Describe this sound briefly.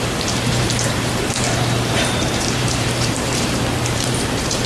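A spatula mixing a thick, wet mashed-potato mixture in a pot: faint soft squelches and scattered light ticks against the pot, over a steady low hum.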